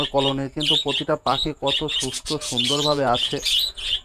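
A colony of budgerigars chattering and chirping without a break, many birds at once.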